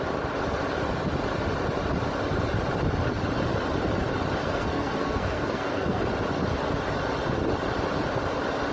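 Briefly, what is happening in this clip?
Fire engines' diesel engines idling steadily, a constant low drone with a held tone.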